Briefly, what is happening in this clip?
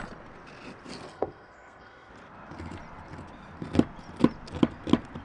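Multitool knife blade carving a block of cork, with scraping and cutting sounds.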